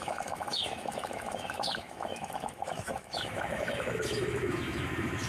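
Yakhni gravy bubbling in a clay pot, a dense crackle of small popping bubbles, with a tone sliding lower over the last two seconds.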